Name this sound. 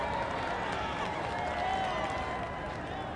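crowd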